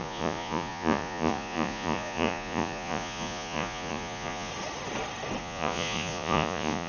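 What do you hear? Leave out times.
LMS Stanier Class 5 4-6-0 (Black 5) steam locomotive working a train away from the station.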